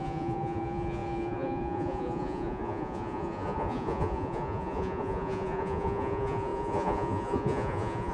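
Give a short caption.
CAF Civia electric train's Siemens traction converters and motors whining, several tones rising slowly and steadily in pitch as the train picks up speed, over a rumble of wheels on rail. A few short knocks from the track.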